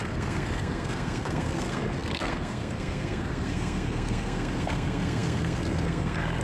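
Wind buffeting the microphone over water lapping at a small boat, as a wet nylon gill net is pulled hand over hand over the side. A low steady hum runs beneath, and there is a short splash-like rush about two and a half seconds in.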